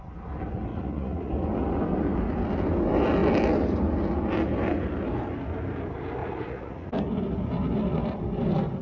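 Kamov Ka-52 attack helicopter flying past: rotor and engine noise swells to a peak about three and a half seconds in, then fades. It breaks off abruptly for an instant about seven seconds in and resumes.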